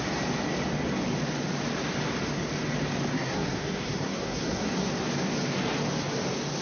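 Dry bulk powder blasting out of a pneumatic silo tanker trailer under a loading gantry: a loud, steady rush of escaping air and powder with no let-up.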